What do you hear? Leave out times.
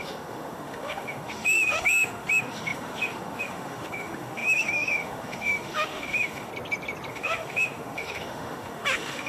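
Eurasian teal calling: short, high whistled notes repeated in quick runs, again and again, with brief pauses between runs.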